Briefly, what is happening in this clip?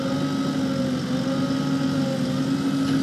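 JCB backhoe loader's diesel engine running steadily while the backhoe arm digs, its note dipping and recovering again and again as the hydraulics take load. A few short knocks come through.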